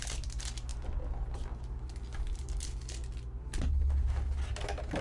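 Clear plastic packaging trays crackling and clicking as they are handled, with a sharp click about three and a half seconds in and a louder crack near the end, over a steady low hum.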